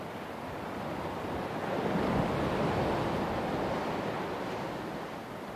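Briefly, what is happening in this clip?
Sea waves breaking and washing up a beach, in slow surges that rise and fall.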